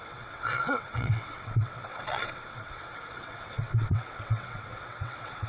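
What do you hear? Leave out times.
Kayak running river rapids: irregular short, low thumps against the hull from water and the paddle strokes, over a faint steady rush of water.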